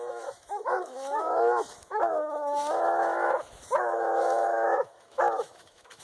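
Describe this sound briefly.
Dogs baying at the base of a tree: long, drawn-out howling barks one after another.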